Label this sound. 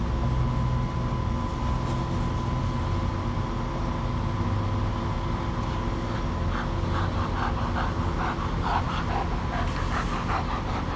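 dog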